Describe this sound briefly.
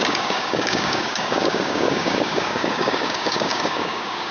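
Steady mechanical hum inside a car cabin.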